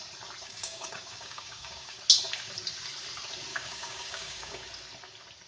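Hot oil in a kadhai sizzling faintly with small crackles as gujiya pastries deep-fry on a low flame. One sharper burst of sizzle comes about two seconds in, and the sound fades out near the end.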